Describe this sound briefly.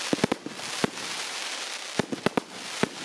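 Aerial fireworks bursting overhead: a rapid, irregular string of sharp bangs and crackles over a steady hiss.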